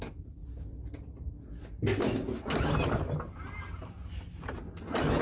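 Webb lawnmower's 132cc DVO130 petrol engine being pull-started twice on its recoil cord, each pull a rough rasping turn-over of about a second. It does not catch.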